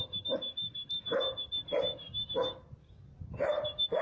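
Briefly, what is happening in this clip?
Three-month-old Siberian husky puppy barking at a stranger.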